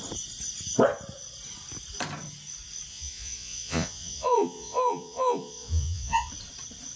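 Dog barking three times in quick succession about halfway through, set on an elephant raiding the field. A steady chorus of crickets chirps throughout, and a few sharp clicks come earlier.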